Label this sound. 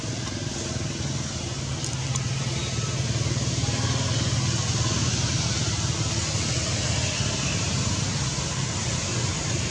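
engine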